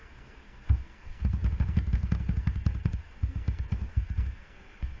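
Handling noise from the camera being moved in close: a sharp knock about a second in, then a few seconds of low rumbling with rapid clicking and scraping, and a smaller knock near the end.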